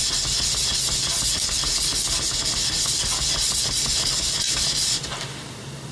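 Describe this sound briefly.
Yanagiba blade sharpened with light pressure on a small natural blue whetstone.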